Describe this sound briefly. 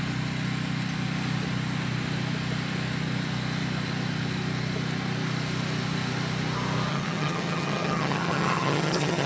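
An engine running steadily at an unchanging pitch, a low even hum.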